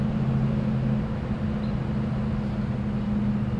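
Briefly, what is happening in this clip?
Steady low rumble of vehicle engines and road traffic.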